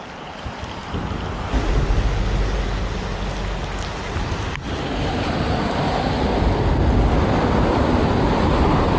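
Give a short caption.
Wind buffeting the microphone over the rush of creek water and rain on its surface.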